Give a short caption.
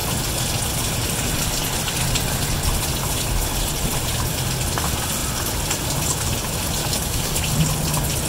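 Steady rain falling, an even hiss with scattered drips ticking close by.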